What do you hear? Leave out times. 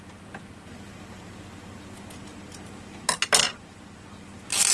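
Printed fabric torn by hand into narrow strips.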